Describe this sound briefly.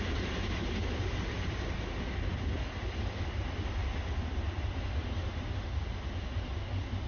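Freight train of covered trash cars rolling away.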